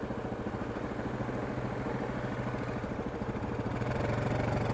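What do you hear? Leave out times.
Yamaha 700 ATV engine running at low throttle.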